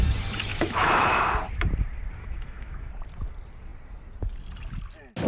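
Bull redfish thrashing in a landing net at the water's surface: a burst of splashing about half a second in, over a steady low rumble of wind on the microphone. Voices come in near the end.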